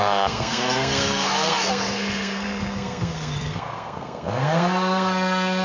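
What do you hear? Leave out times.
Chainsaw revving up and down in several bursts.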